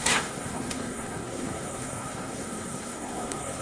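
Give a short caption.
Steady sizzling hiss of rolled dough frying in hot oil in a pan.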